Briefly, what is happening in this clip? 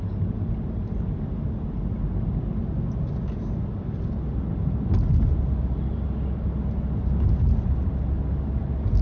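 Car driving, heard from inside the cabin.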